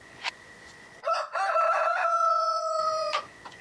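A rooster crows once, starting about a second in: a broken, choppy opening, then a long held note that cuts off sharply.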